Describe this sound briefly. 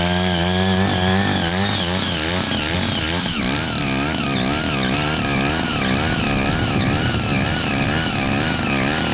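CHING YEE CY80 mini cultivator's small engine running under load while its rotary tines till and weed hard fallow soil, the engine speed wavering up and down as the blades bite.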